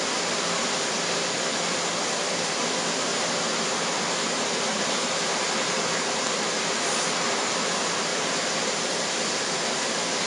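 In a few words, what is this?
hiss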